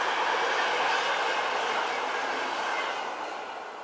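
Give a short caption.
Freight train of intermodal container wagons and car-carrier wagons rolling past, a steady loud noise of wheels on rails.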